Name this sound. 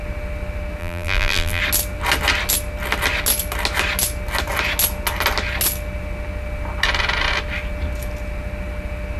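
coins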